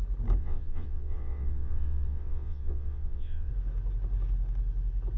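Off-road vehicle's engine running with a steady low rumble as it crawls slowly over rocky ground, heard from the hood. Sharp knocks come about half a second in and again near the end.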